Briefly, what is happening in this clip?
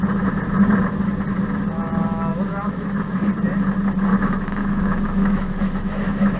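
Diesel engine of a ČKD class 742 diesel-electric locomotive running at a steady, constant drone, picked up by a camera mounted on the locomotive.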